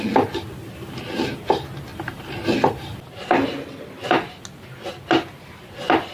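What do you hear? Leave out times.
A knife cuts thin cassava slices against a wooden board.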